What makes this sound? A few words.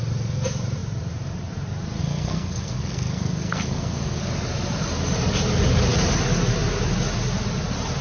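traffic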